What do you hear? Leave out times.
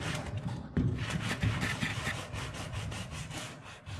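A sanding block rubbed back and forth along the black-coated steel scabbard of a Mauser 98K bayonet, in quick, even strokes, sanding down its finish.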